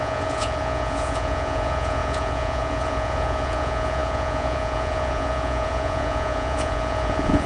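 A furnace blower motor running at steady speed: an even hum with a constant whine.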